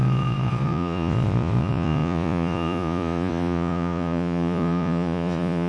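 Vehicle warning beepers sounding over and over in short beeps at two pitches; the higher one stops about three seconds in while the lower one keeps going, over the steady drone of a running engine.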